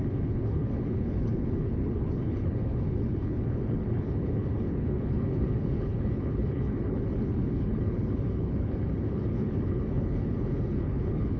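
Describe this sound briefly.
Steady cabin noise inside a CRJ-900 regional jet in flight. A constant rush of airflow and engine sound from its rear-mounted General Electric CF34 turbofans, with faint steady high tones riding on top.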